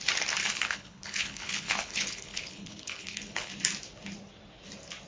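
Small plastic packaging being crinkled in the hands as a packed part is handled and unwrapped: quick, irregular crackles that thin out over the last couple of seconds.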